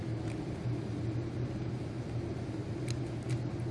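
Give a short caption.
Cats crunching dry kibble from a metal tray: scattered faint crunches and clicks over a loud, steady low hum that runs throughout.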